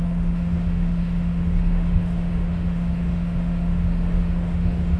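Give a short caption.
Jet airliner cabin noise while taxiing: a steady low hum over a rumble.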